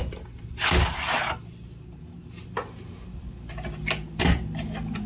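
VHS tape case being handled and opened to get at the cassette: a few sharp clicks and knocks, one near the start, one about half a second in followed by a brief rustle, and another about four seconds in.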